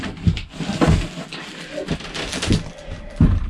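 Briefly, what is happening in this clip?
Rustling and crinkling of kraft-paper-backed fiberglass insulation being worked by hand up through a ceiling opening, with irregular knocks and bumps throughout.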